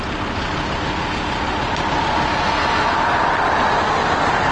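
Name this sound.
road traffic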